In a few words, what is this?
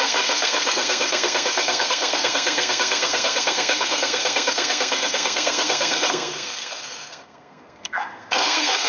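car engine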